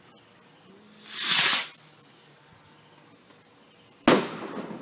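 Fireworks going off: a rushing hiss swells and fades about a second in, then about three seconds later comes a single sharp bang with a ringing tail.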